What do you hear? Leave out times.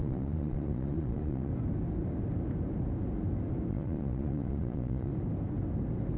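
Steady cabin noise inside an Airbus A320neo airliner: a low rumble of airflow and its CFM LEAP-1A turbofan engines as it descends on approach.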